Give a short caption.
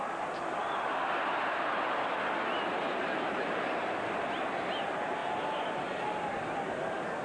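Football stadium crowd noise: the steady din of a large crowd of many voices in the stands during play.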